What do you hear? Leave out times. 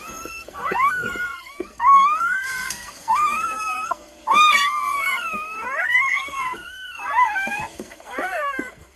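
Newborn Belgian Malinois puppies crying: a steady run of short, high-pitched squeals that rise and fall in pitch, one after another.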